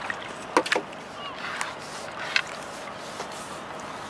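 Water splashing and dripping as a landing net with a small fish is lifted out of a river, with a few short sharp splashes in the first second.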